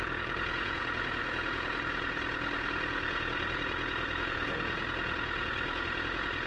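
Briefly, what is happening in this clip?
A 2008 Honda CBR1000RR's inline-four engine running steadily.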